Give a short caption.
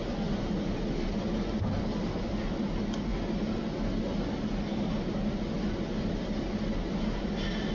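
Steady gym background noise.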